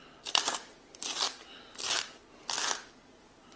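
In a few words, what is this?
salt grinder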